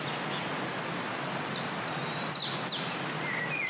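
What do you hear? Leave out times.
Outdoor field ambience.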